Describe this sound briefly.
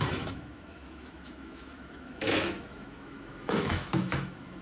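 A spoon stirring gravy, clinking quickly and repeatedly against its container. After a cut, an oven is opened and a metal roasting tray of roast potatoes is handled, giving four or five separate clanks and knocks.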